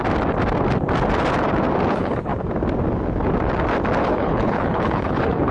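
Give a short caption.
Wind rushing over the microphone from a moving car, mixed with road and engine noise.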